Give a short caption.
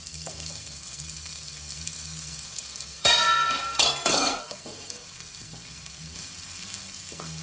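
Kale and broccoli sizzling in a frying pan while being stirred with a wooden spoon: a steady frying hiss.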